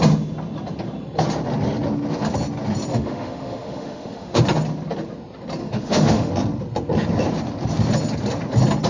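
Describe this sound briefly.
Excavator's diesel engine working under load while its steel bucket scrapes and knocks against stones and soil as it digs a trench, with repeated sharp clanks over the engine hum.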